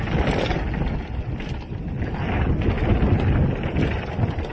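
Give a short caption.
Mountain bike riding down a rocky dirt trail: wind buffeting the microphone and tyres rolling over dirt and leaves, with sharp knocks and clatter as the bike hits bumps and rocks.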